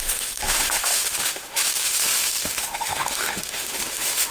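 Knife blade prying and scraping at the cut lid of a metal chili can: scattered clicks and scrapes with no steady sound.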